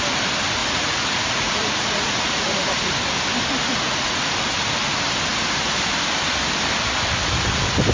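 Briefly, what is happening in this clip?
Shiraito Falls, a wide curtain of many thin waterfalls over a cliff into a pool, giving a steady rushing hiss of falling water.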